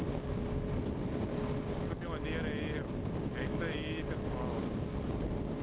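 Wind rushing over the microphone of a sport motorcycle riding at highway speed, with the engine's steady hum underneath.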